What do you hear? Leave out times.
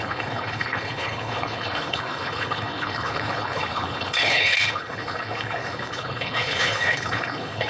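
A large aluminium pot of rice and jaggery syrup bubbling at a steady boil.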